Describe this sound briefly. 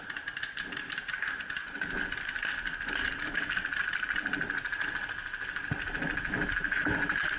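Paintball markers firing: sharp pops in scattered clusters.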